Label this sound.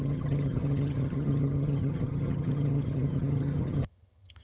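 engine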